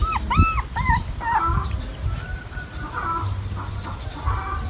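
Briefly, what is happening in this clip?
A puppy whimpering.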